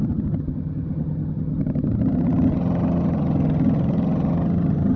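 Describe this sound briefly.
Triumph Scrambler 1200 XC's parallel-twin engine running under way, heard from the rider's seat.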